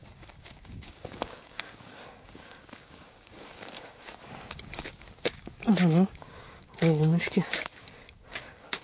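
Rustling and scattered small clicks of fishing line being hand-pulled up through an ice hole from a tip-up. A man's voice gives two short hums about five and a half and six and a half seconds in.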